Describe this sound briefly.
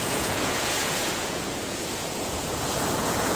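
Baltic Sea surf washing onto a sandy beach, rising and falling in swells, with wind rumbling on the microphone.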